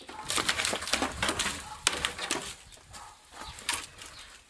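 Weathered wooden planks of an old shed wall being pushed and wrenched loose by hand: cracking, creaking and scraping of wood. Sharp knocks come about two seconds in and again near four seconds.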